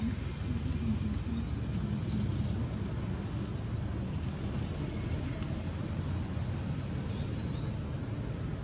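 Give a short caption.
Steady outdoor background noise with a low rumble.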